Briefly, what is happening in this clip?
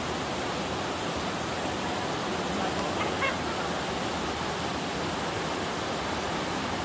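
Steady rush of a small waterfall and cascade, river water pouring over granite rocks into a pool.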